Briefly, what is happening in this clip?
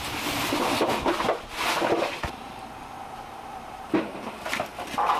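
Restaurant kitchen work.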